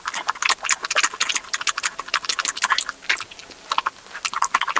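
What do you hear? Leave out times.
Biting and chewing a toasted sandwich with crisp lettuce: an irregular run of crunchy chewing clicks, with a few sharper bites among them.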